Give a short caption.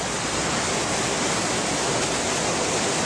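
Rushing water of a small forest waterfall.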